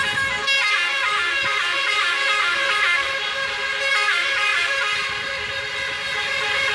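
Many car horns sounding at once in a celebratory honking convoy: several steady horn tones at different pitches held without a break, with shorter toots chopping in and out over them, above the noise of slow traffic.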